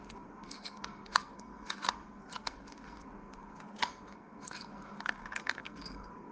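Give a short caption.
A small screw being turned out of a plastic tool housing with a precision screwdriver: faint, irregular clicks and scrapes of the driver tip and plastic.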